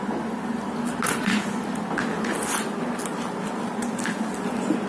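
Small metal clicks and taps from handling a precision screwdriver set: the metal handle and bits knocking together and against the leather wallet's clips, in scattered single clicks with the loudest pair about one and a half seconds in.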